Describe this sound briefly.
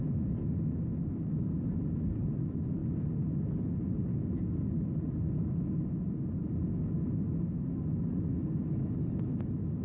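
Cabin noise inside an Airbus A320 climbing after takeoff: the steady low roar of the jet engines and rushing air, even and unbroken, with a faint thin whine above it.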